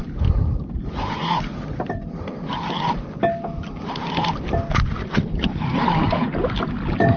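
Sounds aboard a small fishing boat: a soft swish that comes back about every second and a half, like water slapping the hull, with a few sharp knocks.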